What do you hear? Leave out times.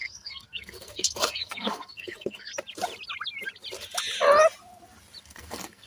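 Francolin chicks and an adult giving short chirps and soft clucks while pecking and scratching in gravel, with many quick ticks.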